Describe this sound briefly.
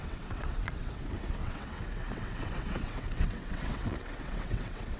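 Wind buffeting a GoPro's microphone during a downhill ski run, heaviest in the low end and gusting unevenly, with the hiss of skis sliding over groomed snow.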